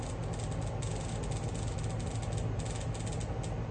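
Electric bug zapper going off several times: runs of rapid crackling snaps as an insect is caught on the grid, one bigger than a mosquito by the owner's reckoning.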